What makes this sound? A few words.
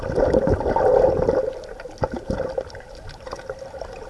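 water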